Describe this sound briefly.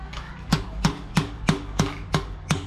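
Spray from a long thin nozzle pushed under a bicycle handlebar grip, hissing in two bursts.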